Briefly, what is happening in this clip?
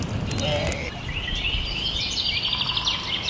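Wood fire crackling, with sharp pops and cracks from the burning planks, while a songbird sings short repeated phrases in the background.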